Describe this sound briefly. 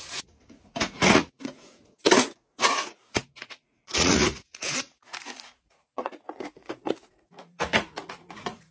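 Handling noises from plastic household storage items: an irregular string of knocks, clicks and scrapes in short clusters.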